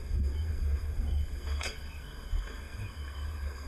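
Fuel pump keypad beeping as buttons are pressed: a few short high beeps and one longer steady beep lasting about two seconds, with a sharp click just before the two-second mark, over a low rumble.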